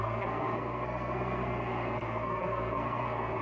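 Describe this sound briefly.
Diesel engine of a JCB 3DX backhoe loader running steadily as the machine digs and moves soil.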